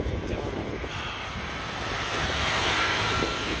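A motor vehicle passing, its noise swelling and easing toward the end, over a low rumble of wind on the microphone.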